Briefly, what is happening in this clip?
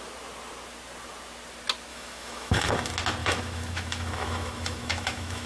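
Elac Miracord 50H II tonearm setting its stylus down on a spinning record.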